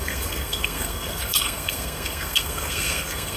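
A person chewing mango salad, with three short sharp clicks of mouth and food sounds over a low steady hum.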